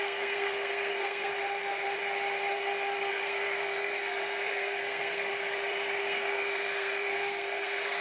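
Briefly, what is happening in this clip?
CNC router spindle running at a steady high whine while its bit carves a relief pattern into a wooden door panel. The cutting hiss swells and fades as the bit moves through the wood.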